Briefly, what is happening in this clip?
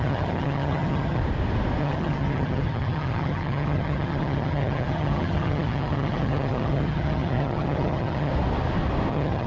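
Steady rumble of a road vehicle on the move, with wind and road noise heavy in the low end.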